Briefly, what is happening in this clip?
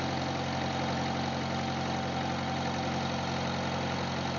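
1969 Allis-Chalmers industrial loader-backhoe tractor's engine idling steadily.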